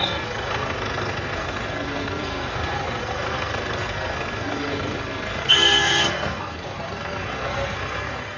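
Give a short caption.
Busy street traffic with vehicle horns.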